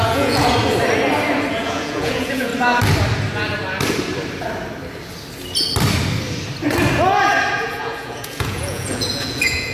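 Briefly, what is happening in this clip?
A basketball bouncing and thudding at irregular intervals on a wooden sports-hall floor during a game, with players' voices calling across the court in a large indoor hall.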